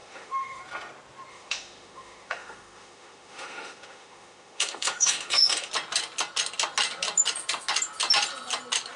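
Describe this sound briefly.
Hydraulic shop press being worked by hand to press a new control arm bushing into its arm. Scattered metal clinks come first.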